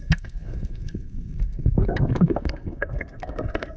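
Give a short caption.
Underwater sound of a diver swimming: water gurgling and rushing around the camera, with irregular knocks and louder bursts of bubbling.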